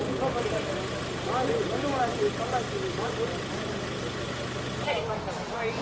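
Indistinct voices talking over a steady low engine hum, like an idling vehicle; the hum cuts out about four and a half seconds in.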